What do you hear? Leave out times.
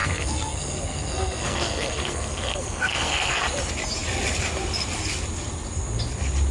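Outdoor ambience: a steady high-pitched insect drone.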